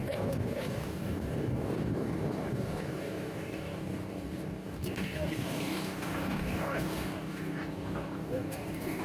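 A small engine running steadily with an even hum, with faint distant voices of people at times and a single sharp knock under half a second in.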